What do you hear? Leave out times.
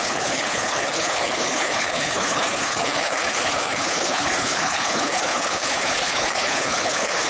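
Shallow rocky river rushing steadily over stones and small cascades.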